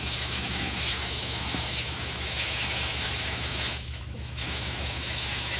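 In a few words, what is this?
hose nozzle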